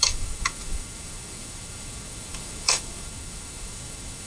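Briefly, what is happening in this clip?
Scattered small clicks of a screwdriver against the screws and sheet-metal chassis of an all-in-one computer being taken apart.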